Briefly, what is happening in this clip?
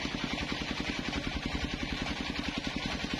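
Homemade table circular saw running steadily with a fast, even pulsing drone while its large blade rips coconut-wood planks.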